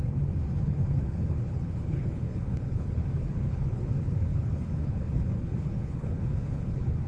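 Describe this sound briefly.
Vehicle engine running, heard from inside the cabin as a steady low rumble.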